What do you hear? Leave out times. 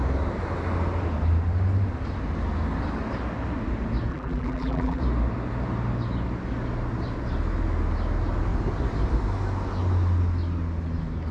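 Bernina Express train rolling along the track, heard from on board: a steady low rumble with a light, even ticking over it.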